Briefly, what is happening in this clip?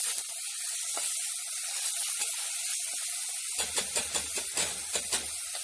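Diced onion sizzling in olive oil in a stainless steel pot: a steady frying hiss full of crackles, the onion being fried until golden.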